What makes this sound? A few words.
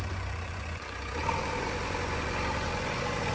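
backhoe engine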